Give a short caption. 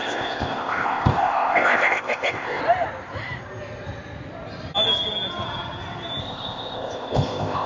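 Volleyball players' voices calling and shouting during a rally in a large indoor hall, with several sharp thuds of the ball being hit.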